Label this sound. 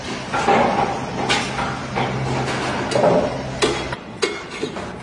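knocks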